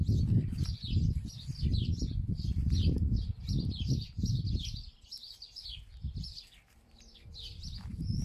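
Small songbirds chirping and singing without pause, over loud, irregular low rumbling bursts of noise that come and go, heaviest in the first half and again near the end.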